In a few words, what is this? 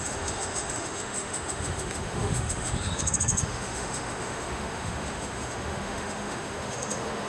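nestling birds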